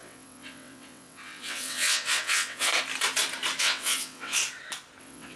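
Small scissors snipping through the wrapping of a paperback book: a quick run of short snips beginning about two seconds in, with a few more near the end.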